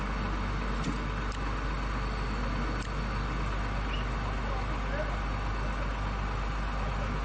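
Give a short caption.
Vehicle engines idling with a steady hum, with people talking in the background.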